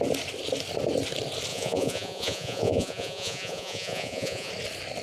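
Hand-turned stone pestle grinding in a traditional stone mortar, crunching and scraping through grated coconut and dried red chillies for chutney. Uneven grinding strokes come about twice a second at first, then settle into a steadier rasp.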